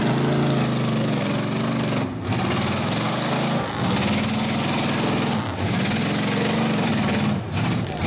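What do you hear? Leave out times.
Lifted mud-bogging pickup trucks' engines revving hard in a mud pit, the pitch rising and falling over and over as the trucks spin their tyres through the mud.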